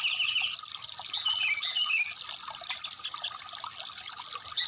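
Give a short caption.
Brown-chested jungle flycatcher singing a rapid, continuous string of short chirps and whistles over the steady trickle of a shallow stream.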